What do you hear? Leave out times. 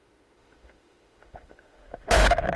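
Underwater speargun firing.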